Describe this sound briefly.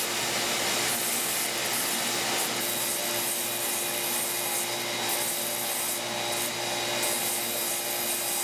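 Belt sander running steadily while a large wooden dowel, held on a pin in a jig, is turned by hand against the moving sanding belt, grinding it round. A steady motor hum sits under the hiss of the sanding.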